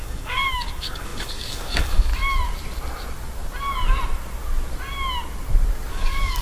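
A cat meowing: short calls, each rising then falling in pitch, repeated about every second and a half.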